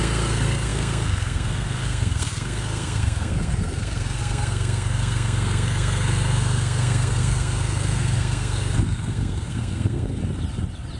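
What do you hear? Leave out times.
Motorcycle engine running steadily while riding at low speed, a low steady hum.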